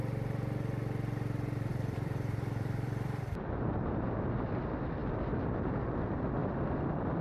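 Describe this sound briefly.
A motor vehicle driving along a road: its engine running under a heavy rushing noise.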